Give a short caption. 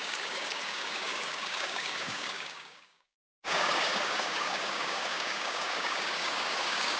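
Small shallow creek running and trickling over stones, a steady sound of flowing water.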